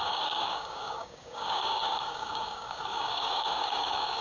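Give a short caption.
2021 Tesla Model Y's electric power steering rack, heard through a clip-on contact pickup on its housing.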